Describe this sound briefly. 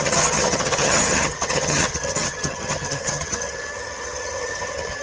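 Electric hand mixer beating an egg into creamed butter in a stainless steel bowl: the motor runs with a steady whine while the beaters rattle against the bowl.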